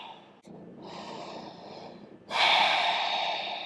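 A woman's audible breathing: the falling tail of a voiced sigh, a quieter breath in, then a loud breathy exhale starting about two and a half seconds in and fading.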